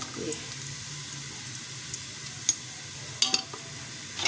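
Sliced onions frying in hot oil in a metal pot, a steady sizzle, the onions already browned. A metal slotted spoon clinks against the pot a few times, most sharply about three and a half seconds in and near the end.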